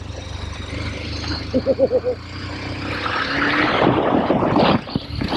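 KTM 1290 Super Adventure S's V-twin engine running steadily low at first, then getting louder from about three seconds in as the bike pulls. The level drops briefly near five seconds in and then picks up again. About two seconds in there is a quick run of five or six short high notes.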